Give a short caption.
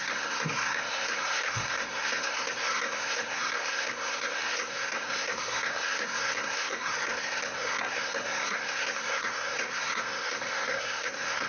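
Salvaged DVD drive mechanism's small motor and plastic gears switched on and running steadily, a continuous whirr with rapid, even clicking, driving a crawler robot.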